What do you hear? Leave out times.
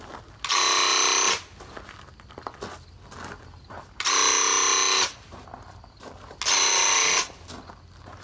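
Graco Ultramax cordless handheld airless paint sprayer's pump buzzing in on-off bursts as the trigger is pulled and released.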